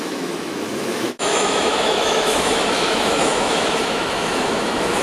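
Moscow Metro train running along a platform. After an abrupt cut about a second in, the steady noise of a metro train in an underground station continues, with faint high wheel squeals coming and going.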